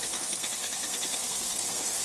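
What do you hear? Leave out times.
Model vertical steam engine with a spool valve running fast on live steam: a steady hiss with a rapid, even pulsing, along with the noise of the boiler's propane burner.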